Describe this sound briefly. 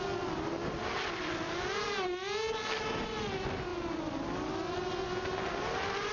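Armattan F1-6 FPV quadcopter's motors and propellers whining in flight, heard from its onboard camera, the pitch rising and falling with the throttle and dipping sharply a few times, over a steady hiss.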